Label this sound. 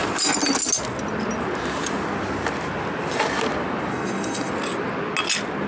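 broken glass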